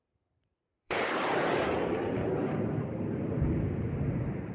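Rocket fire from a BM-21 Grad 122 mm truck-mounted multiple rocket launcher. A sudden loud blast comes about a second in, followed by a long rushing roar that slowly fades.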